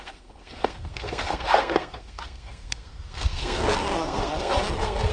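A few scrapes and knocks, then from about three seconds in a zipper on a black fabric bag being pulled open in a rasp lasting about two seconds.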